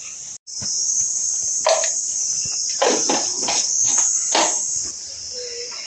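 Kitchen utensil clatter: a handful of sharp knocks and taps from plastic spice containers and a spoon being handled at the stove. A steady high-pitched hiss sits under them.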